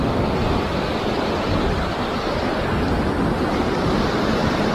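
Steady rushing wind, with low buffeting of wind against the microphone.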